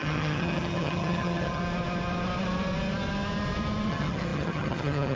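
Vortex VLR 100cc two-stroke kart engine heard onboard at race speed. Its pitch climbs steadily for about four seconds, then falls away and settles lower near the end as the kart slows for a corner.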